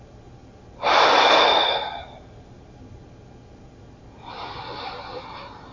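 A man's slow, deep diaphragmatic breathing while lying on his back: one loud breath about a second in that fades out over about a second, then a softer breath about four and a half seconds in.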